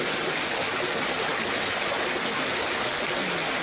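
Steady rushing noise of flowing water, even throughout with no distinct events.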